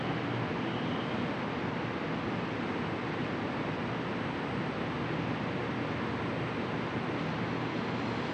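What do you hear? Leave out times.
CSR Zhuzhou 'AMY' light-rail train departing.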